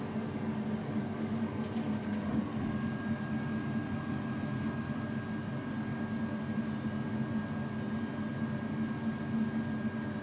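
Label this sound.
shower mixer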